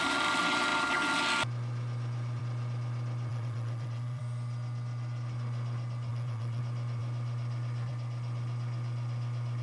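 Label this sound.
espresso machine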